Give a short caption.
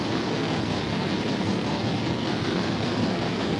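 Steady, even rushing noise that stays at one level throughout, with no knocks, clicks or tool strokes standing out.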